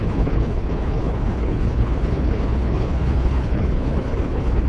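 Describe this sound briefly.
BMW R1200GS flat-twin engine running at road speed under a heavy, steady low rumble of wind on the microphone.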